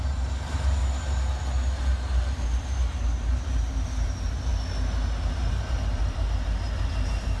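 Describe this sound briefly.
Norfolk Southern diesel freight locomotives sounding a multi-note air horn in the grade-crossing pattern (long, long, short, long.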